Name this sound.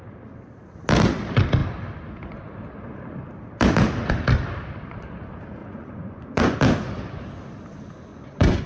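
fireworks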